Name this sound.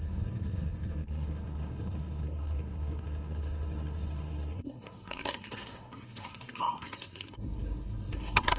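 treat bag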